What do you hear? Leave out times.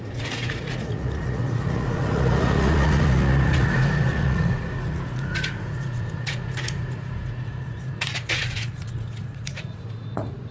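A motorcycle carburetor being scrubbed with a toothbrush in a metal tray of gasoline: scattered light metallic clicks and clinks as the carburetor body and small parts knock against the tray, with soft stretches of brushing in between.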